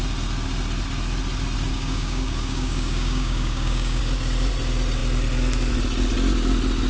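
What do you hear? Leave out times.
Suzuki GSX-R1000 K5's 999 cc inline-four idling steadily through a Yoshimura Tri-Oval short exhaust, with no revving.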